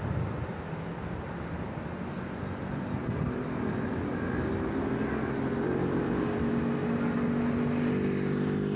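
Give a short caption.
A vehicle engine speeding up, its pitch rising slowly and its level growing.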